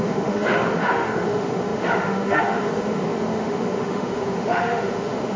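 A dog barking several times, often two quick barks together, over the steady hum of a honey bee swarm flying around.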